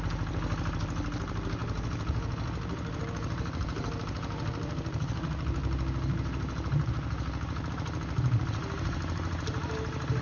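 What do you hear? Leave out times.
Kubota single-cylinder diesel engine of a two-wheel hand tractor running steadily under load as it plows a flooded rice paddy.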